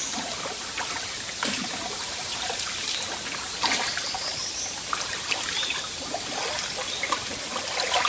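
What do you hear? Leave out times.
Shallow river water running and trickling.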